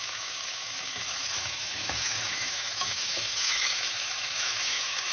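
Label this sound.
frying meat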